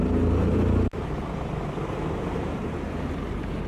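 Outboard motor running with a steady hum. After a sudden cut about a second in, the boat is under way: engine noise mixed with a steady rush of wind and water.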